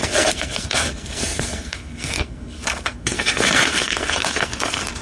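Paper rustling and crinkling with small clicks and taps as a kraft-paper envelope of rubber stamps is handled and opened, with a short lull about two seconds in.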